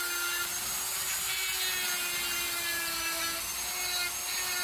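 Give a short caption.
Dremel rotary tool with a tapered burr grinding paint and wood out of a carved owl's eye. It gives a steady high whine that wavers slightly in pitch, with rasping grinding that comes and goes as the burr bites.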